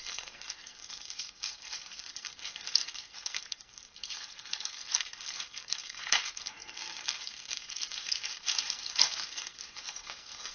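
Small plastic packet crinkling and rustling as fingers fumble at it, trying to open it and get the contents out, with scattered sharper crackles; the loudest come about six and nine seconds in.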